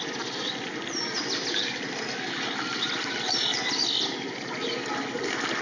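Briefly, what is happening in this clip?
Shallow paddy-field water sloshing and splashing as people wade and grope through it by hand, with a bird chirping repeatedly in short high calls through the first part.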